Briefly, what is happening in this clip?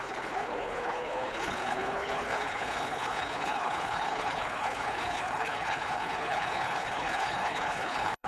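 An MTZ-80 tractor's D-240 diesel engine, heard from inside the cab, running steadily under load while it pulls a three-bottom plough through sod, with a whine above the engine note.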